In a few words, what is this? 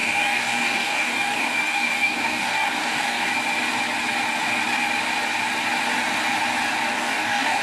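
bandsaw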